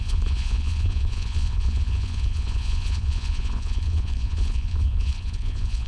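Car cabin noise while driving on a gravel road: a steady low rumble of engine and road with tyre hiss and a few faint ticks.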